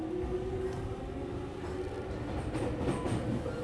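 E231 series 500-number electric commuter train pulling away from a station, heard from inside the car: the traction motors and VVVF inverter give a whine that rises in pitch as the train picks up speed over a low running rumble. A few wheel clacks over rail joints come near the end.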